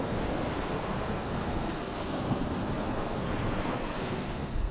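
Small ocean waves breaking and washing up a sandy beach, a steady rush of surf.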